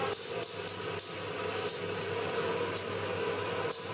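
Steady hum of a sewing workroom, with a scatter of light, irregular clicks and snips from fabric work.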